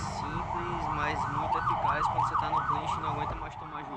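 Emergency vehicle siren in fast yelp mode, its pitch sweeping up and down about four times a second, loudest in the middle and fading near the end, over a low traffic rumble.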